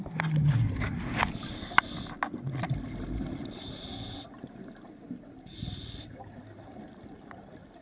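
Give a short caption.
Scuba regulator breathing heard underwater.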